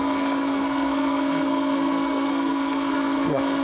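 A 775 brushed DC motor runs at a constant speed with no load, driving a small drilling spindle through a belt, as a steady hum. The spindle turns at about 3,077 rpm, a speed that is pretty well ideal for drilling.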